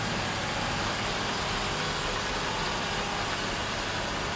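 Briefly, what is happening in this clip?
Heavy diesel snow-removal machine working under load, its engine droning steadily while its steel blade grinds packed snow and ice off the road surface.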